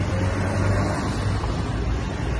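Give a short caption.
Road traffic at a junction: cars and a box truck driving past, a steady mix of engine and tyre noise.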